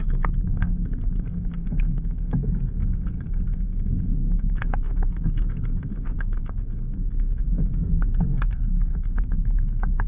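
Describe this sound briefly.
A Jeep driving slowly off-road over a snowy, rocky track: a steady low engine rumble with frequent irregular clicks and knocks from the tyres and running gear on the rough ground.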